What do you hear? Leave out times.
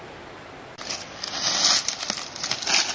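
Dry leaf litter and brush crackling and rustling.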